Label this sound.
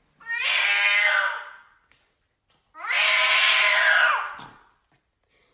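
cat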